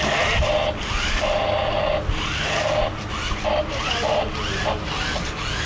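Toy remote-control car's small electric motor and gearbox whirring in repeated short bursts, stopping and starting several times.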